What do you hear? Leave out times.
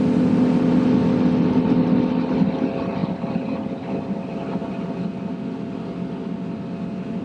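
Mercury 90 hp EFI four-stroke outboard accelerating a boat onto the plane from about 1500 rpm.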